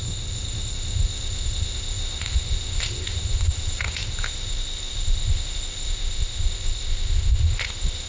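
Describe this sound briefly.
A steady insect chorus holds two continuous high pitches over a low rumble. Scattered sharp clicks and knocks, about eight in all, come from a crossbow being handled and cocked.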